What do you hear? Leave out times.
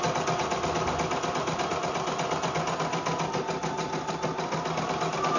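CNY E900 portable embroidery machine stitching a design.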